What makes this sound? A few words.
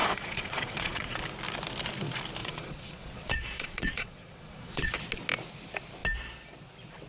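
hammer on shackle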